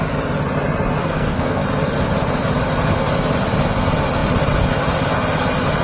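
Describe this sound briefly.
BCS self-propelled walk-behind reaper's small engine running steadily under load as the machine cuts standing wheat.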